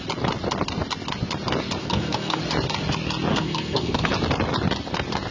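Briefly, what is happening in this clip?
Horse trotting fast on a paved road while pulling a light racing cart: a rapid, even clip-clop of hooves on the hard road surface.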